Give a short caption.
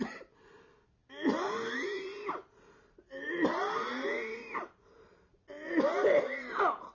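A voice making four short harsh bursts.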